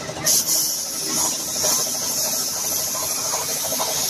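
Compressed-air spray gun hissing steadily as it sprays the red colour coat onto a primed motorcycle fuel tank. The spray starts about half a second in.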